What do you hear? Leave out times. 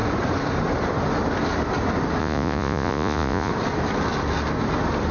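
Diesel locomotives running steadily while shunting.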